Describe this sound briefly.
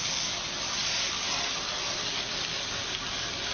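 Wet concrete sliding down a mixer truck's chute, a steady rushing hiss over the truck's engine running underneath.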